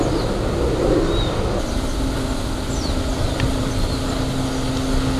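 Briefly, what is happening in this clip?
Lava fountain jetting from a Kilauea fissure, a steady deep rushing noise.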